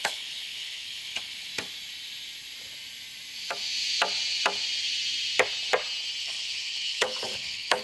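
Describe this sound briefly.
Forest insects buzzing in a high, dense chorus that swells and fades.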